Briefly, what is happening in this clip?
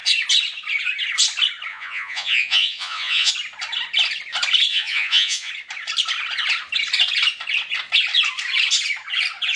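Pet budgerigars chirping and squawking without pause, a dense run of quick, high chirps.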